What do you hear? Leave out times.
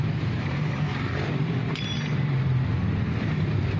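A steady low drone of a running engine.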